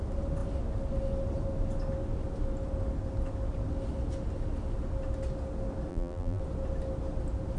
Delaware Township, NJ, USA - Night time on the farm
This recording was taken from my front porch. The temperature was above freezing as you can hear the snow melting off of the roof. There was an interesting cloud coverage, visible from the city lights of Lambertville, NJ, Doylestown, PA, and the Lehigh Valley, PA. A plane went over the house in this sound clip. Toward the end of the clip, there is an interesting hum. I am not sure what the hum is from. It is not from a highway or planes. It is either the Delaware River or wind through the trees.